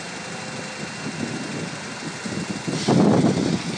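1996 Acura Integra's 1.8-litre four-cylinder engine idling under the open hood, with a friction-reducing additive freshly added to its oil. A brief louder noise sounds about three seconds in.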